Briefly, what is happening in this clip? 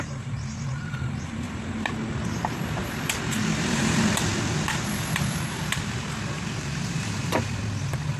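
Machete chopping and splitting firewood.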